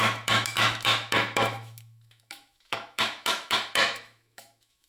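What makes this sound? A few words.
chisel and mallet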